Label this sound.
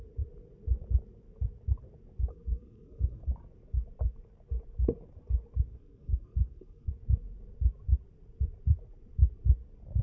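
thumping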